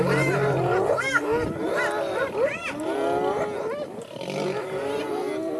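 Lions and spotted hyenas calling over one another in a confrontation: many overlapping short cries that rise and fall in pitch, from several animals at once.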